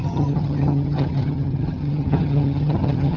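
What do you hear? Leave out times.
Steady low rumble of a moving vehicle's engine and road noise, heard from inside the vehicle, with brief snatches of voices several times.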